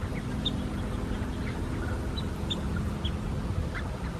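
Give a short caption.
Outdoor field ambience: a steady low background rush with faint, scattered short high bird chirps.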